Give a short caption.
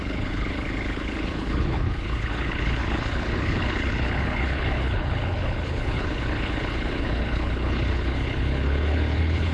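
Hero Xpulse 200's single-cylinder four-stroke engine running as the motorcycle is ridden along a dirt track, rising and falling in pitch several times with throttle and gear changes over a steady rushing noise.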